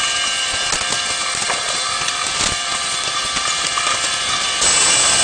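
Hand tap turned by a tap wrench, cutting a thread into steel plate: a few light clicks and ticks over a steady hiss that gets louder about four and a half seconds in.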